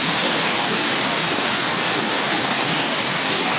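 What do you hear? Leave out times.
Flash-flood water rushing across a road, a steady unbroken rush of noise that does not change.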